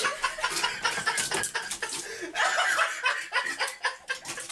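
A person chuckling and laughing in short, breathy bursts.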